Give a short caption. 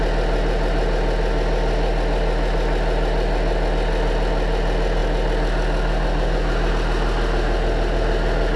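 Freshly rebuilt six-cylinder turbo diesel of an MTZ 2022.3 tractor, a D-260.4S2, running steadily at a constant speed after its injection timing has been set.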